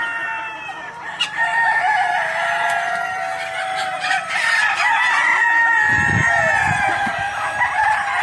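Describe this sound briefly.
A flock of chickens clucking and calling over one another, with a rooster crowing.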